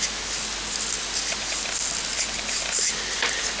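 Reed knife scraping the cane blade of a double reed for a Spanish soprano shawm: a few faint, light scratching strokes. It is thinning the stronger side of the blade so the reed closes evenly.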